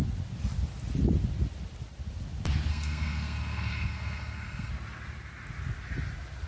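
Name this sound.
gunshot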